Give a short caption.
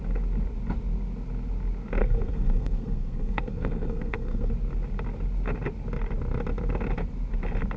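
Jeep engine running steadily at crawling speed on a rough trail, a continuous low rumble, with frequent short knocks and rattles as the Jeep works over rocks and ruts.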